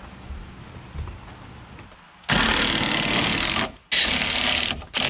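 DeWalt 20V cordless impact driver driving a screw into a wooden rafter, in three runs: about a second and a half, then most of a second, then a short blip as the screw seats.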